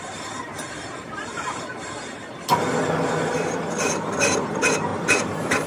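Metal lathe switching on about two and a half seconds in, its chuck spinning a rusty steel cylinder. Then comes a regular sharp ticking, two or three times a second, as the cutting tool starts to bite the uneven rusty surface.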